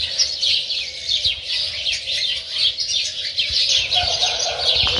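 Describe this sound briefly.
Many small birds chirping constantly in a dense chorus.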